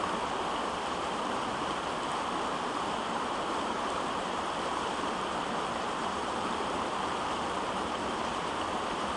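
Shallow stream running steadily over a rocky riffle: an even, unbroken wash of water.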